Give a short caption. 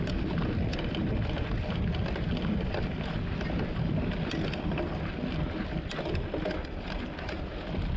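Mountain bike ridden up a long climb on a dirt trail: steady tyre rumble with frequent sharp clicks and rattles from the bike and the ground, continuing throughout.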